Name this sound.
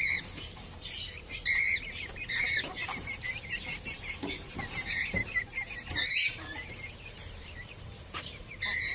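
chicken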